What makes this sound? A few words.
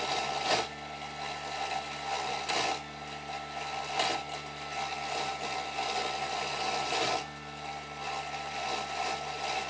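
food processor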